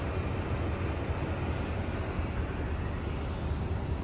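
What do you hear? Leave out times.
Amtrak passenger train in motion.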